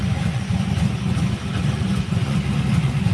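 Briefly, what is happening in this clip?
Turbocharged Mustang drag car's engine idling steadily as the car rolls slowly, a deep low rumble heard from inside the stripped cabin.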